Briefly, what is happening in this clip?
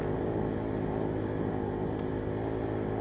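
Honda CRF trail bike's single-cylinder four-stroke engine under way on a dirt track.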